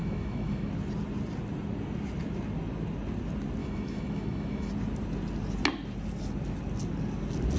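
Steady low rumble with a faint steady hum, and one short sharp click about five and a half seconds in.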